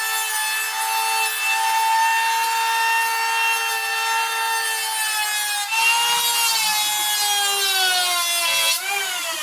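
Electric hand planer running, its spinning cutter shaving a wooden board: a steady high motor whine over a rushing hiss of cutting. Near the end the whine's pitch falls as the motor winds down.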